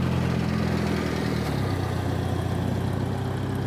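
Kei van's small 660 cc engine running at low speed as the van drives slowly in; its note drops slightly about one and a half seconds in.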